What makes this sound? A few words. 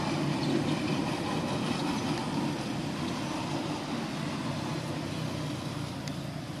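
vehicle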